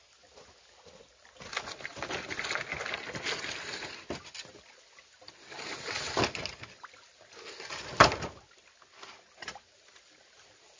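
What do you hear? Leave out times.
Bundle of green bamboo poles dragged over stones and gravel, a long rough scraping rattle.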